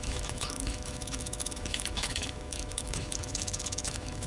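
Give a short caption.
Small screwdriver working Torx screws out of a plastic power-tool housing: a few sharp clicks over faint rapid ticking.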